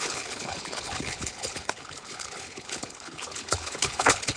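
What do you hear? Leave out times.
Zwartbles lambs stampeding to a metal feed trough and eating pellets.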